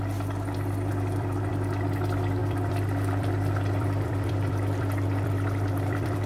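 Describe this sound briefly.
A pot of cassava-leaf sauce simmering on the stove: a steady hiss of bubbling liquid over a constant low hum.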